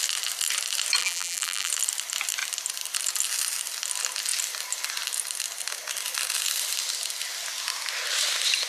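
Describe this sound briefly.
Jingisukan mutton sizzling and crackling in a hot pan.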